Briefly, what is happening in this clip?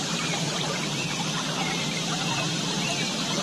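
Shallow creek water running over stones: a steady trickle and babble.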